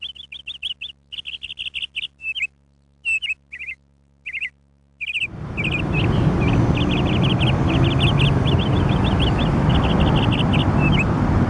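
Small songbirds chirping in rapid runs of high, quick trills, with short pauses between runs. About five seconds in, a steady outdoor background noise starts under the birdsong and carries on.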